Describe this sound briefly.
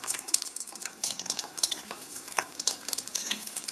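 An egg deep-frying in hot oil in a wok, a dense crackling sizzle of many small pops as it crisps, with a few louder clicks and scrapes of a metal spatula against the wok.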